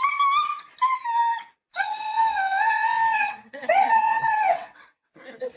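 Long-haired German Shepherd howling and whining in excitement at its owner's return: a run of about six drawn-out, high-pitched calls, some held level and some arching up and falling away, the longest about a second and a half.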